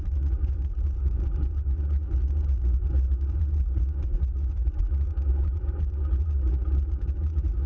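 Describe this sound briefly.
Steady low rumble of road vibration and wind picked up by an action camera mounted on a road bike's handlebars as the bike climbs a paved road.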